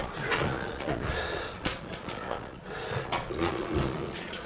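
Water running from a tap into a bathroom sink in a small room, with a sharp knock at the start and a couple of clicks later on.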